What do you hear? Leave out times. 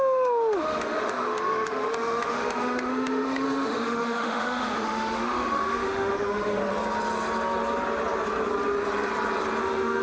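Several Formula One cars' turbocharged V6 engines running at once on the wet circuit, their pitches wavering up and down as they rev and lift.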